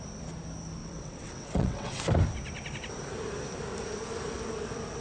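Two loud knocks close together, as the wooden hive box is handled, then, from about three seconds in, the steady buzz of a honey bee colony in the opened hive.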